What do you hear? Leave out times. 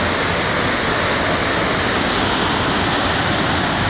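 A waterfall pouring into a rock pool: a steady, unbroken rush of falling water.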